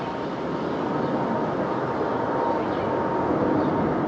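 Airbus A330-300 with Rolls-Royce Trent 700 turbofans on final approach, gear down: a steady jet rumble with a thin, even whine, growing louder as the airliner comes in overhead.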